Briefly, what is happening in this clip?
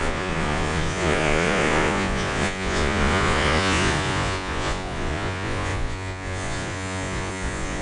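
Wind and road rumble on a bicycle-mounted action camera riding a rough street.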